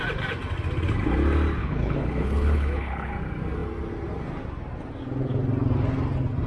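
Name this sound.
motor scooter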